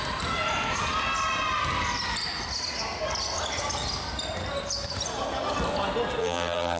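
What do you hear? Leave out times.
Basketball game on a hardwood court in a large gym: the ball being dribbled and bounced, with sneakers squeaking as players run and cut.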